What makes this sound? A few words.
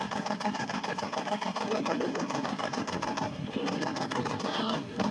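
mechanical rattle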